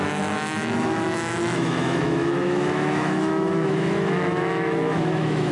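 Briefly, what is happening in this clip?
Several jokkis (everyman-class) autocross cars' engines revving hard on a wet dirt corner, many engine notes overlapping and rising and falling as the drivers work the throttle.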